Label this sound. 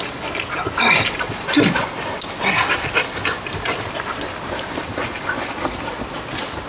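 dog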